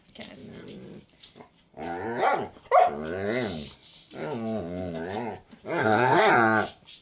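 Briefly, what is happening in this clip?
A talkative dog vocalising in bursts: growly, wavering 'talking' sounds that rise and fall in pitch.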